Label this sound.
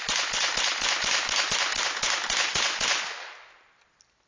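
rifle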